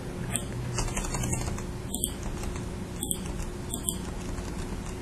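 Computer keyboard keystrokes: a quick run of taps about a second in, then a few single key presses spaced about a second apart.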